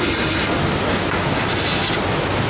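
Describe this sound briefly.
Chalk on a chalkboard, faintly tapping and scratching out a series of dots: sharp little taps and short scrapes at an irregular pace.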